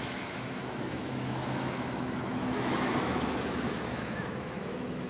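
A car passing on the street, its noise swelling to a peak about two and a half seconds in and then fading, over a steady low hum.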